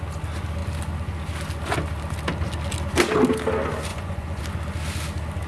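Pickup truck idling with a steady low hum while a dead doe is heaved into the truck bed: a few knocks, and a louder thump near the middle as the deer lands in the bed.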